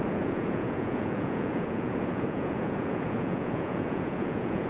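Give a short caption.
Whitewater of the Waikato River surging through the narrow rock chute of Huka Falls: a steady, unbroken rush of fast water.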